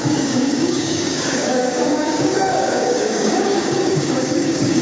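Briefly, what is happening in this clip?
People talking over a steady mechanical hum, plausibly the vacuum pump of a milking machine running while the milking cluster is on a cow's udder.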